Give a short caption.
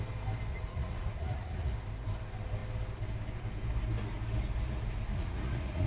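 Car engines idling with a steady low rumble, heard from inside a car's cabin.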